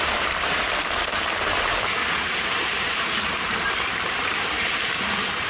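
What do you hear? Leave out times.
Boiled elephant foot yam sticks deep-frying in moderately hot oil in a kadai: a dense, steady sizzle full of small crackles.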